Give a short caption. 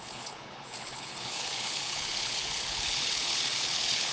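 Powered ratchet spinning a 13 mm fastener off the fuel rail stud.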